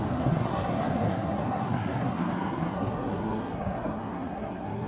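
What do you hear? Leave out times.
A tram running past on its tracks amid road traffic: a steady rumble with a faint hum over it.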